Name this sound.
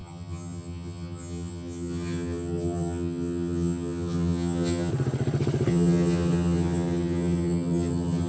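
motorcycle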